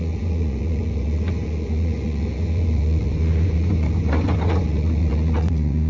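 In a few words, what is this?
excavator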